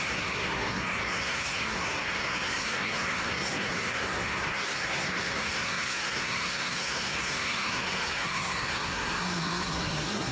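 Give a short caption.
A fixed-wing aircraft's engines flying past, loud and continuous.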